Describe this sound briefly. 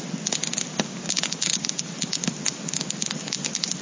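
Campfire of logs and sticks crackling, with many irregular sharp snaps.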